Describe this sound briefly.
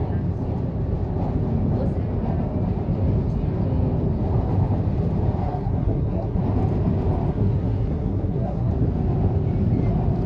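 A Kuala Lumpur MRT train running at speed on an elevated viaduct, heard from inside the cabin: a steady low rumble of wheels on rail and running gear.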